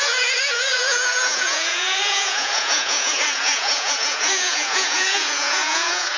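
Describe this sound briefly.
Several radio-controlled off-road buggies' small high-revving engines, overlapping and constantly rising and falling in pitch as they accelerate and ease off around the track.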